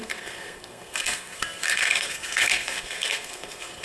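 A sheet of duct tape crinkling and rustling as hands unroll it from a tight tube, in a run of short crinkles from about a second in until past three seconds.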